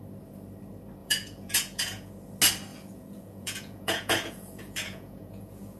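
Metal fork and ceramic plate clinking and knocking, about eight sharp clicks in short clusters between about one and five seconds in, the loudest near the middle.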